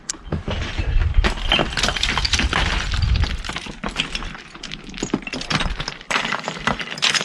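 Boots scrambling over loose, blocky talus: rocks crunching, knocking and clinking underfoot in an irregular stream, with a low rumble under it through the first half.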